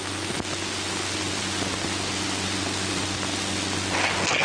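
Steady hiss and low hum of a 1930s optical film soundtrack, with a faint click about half a second in. Louder scratchy rustling comes in near the end.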